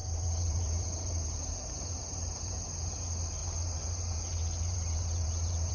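A steady, high-pitched chorus of insects trilling, like crickets in a summer pasture, with a steady low rumble underneath.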